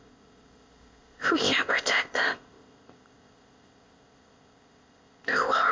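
A woman whispering two short phrases, one about a second in and another near the end, with near silence between.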